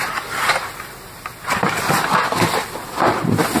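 Cardboard boxes being handled: a few short knocks and scrapes as a small boxed item is lifted out of a cardboard carton.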